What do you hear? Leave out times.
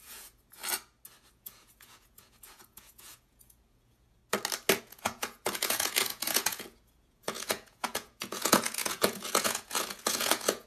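Dry beach sand crunching as a white ceramic knife is pressed and dragged through it on sandpaper.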